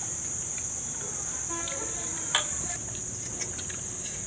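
Crickets chirping in a steady, continuous high-pitched trill, with a few short clicks about halfway through.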